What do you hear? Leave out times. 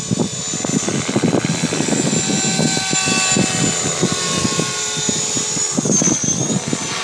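Electric Align T-Rex 550 RC helicopter flying aerobatics: a high motor whine and rapid rotor-blade chop, its pitch rising and falling as the rotors load and unload through the manoeuvres.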